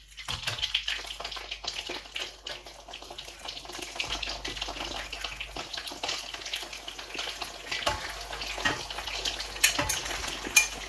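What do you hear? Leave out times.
Chicken frying in hot oil, a dense crackle and sizzle.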